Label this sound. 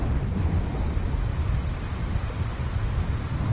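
wind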